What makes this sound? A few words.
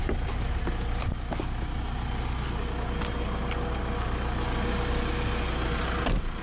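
car door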